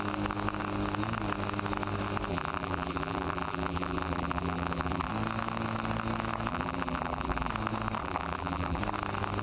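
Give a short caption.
Model airplane's engine and propeller, close to the microphone, running steadily at low throttle with a few brief wobbles in pitch.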